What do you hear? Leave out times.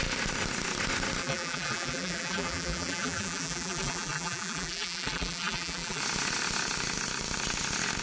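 Robotic MIG welding arc on thin mild-steel radiator parts, powered by a spatter-free welding power source.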